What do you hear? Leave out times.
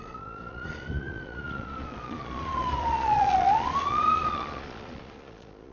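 Police car siren wailing: one slow rise and fall in pitch.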